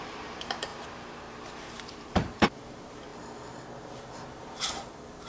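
Espresso dosing tools handled on a rubber tamping mat: two sharp knocks about a third of a second apart, typical of a dosing cup tapped against a portafilter as the ground coffee is dropped into the basket, with a few lighter clicks around them. A steady low hum runs underneath.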